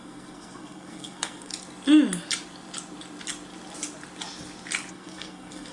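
A person biting into and chewing barbecued rib tips: scattered soft mouth clicks and smacks over a steady low hum, with a short falling 'mm' of voice about two seconds in.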